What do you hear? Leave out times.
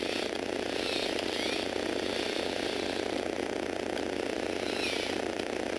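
Small Lego Technic electric motor and plastic gear train running steadily as the model bike drives, a whirring gear noise with a few brief higher whines.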